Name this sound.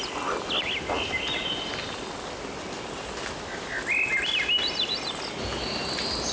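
bird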